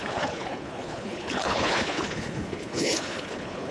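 Water sloshing and swishing as a person wades through shallow marsh water, with two louder surges of splashing, one in the middle and one about three seconds in.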